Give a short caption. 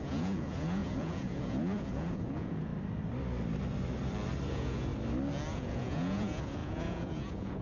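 Motocross motorcycle engine revving up and down repeatedly as the bike is ridden hard around a dirt track.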